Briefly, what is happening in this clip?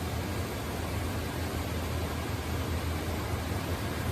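High-pressure water spraying from the gantry jets of a D&S 5000 touchless car wash onto a pickup truck.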